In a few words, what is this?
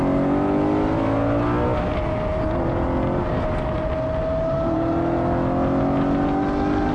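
car exhaust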